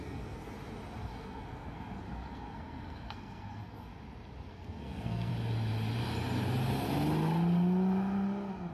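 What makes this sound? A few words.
police car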